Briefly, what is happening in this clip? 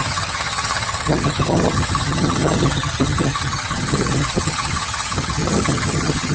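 An engine running steadily, with uneven louder surges over it.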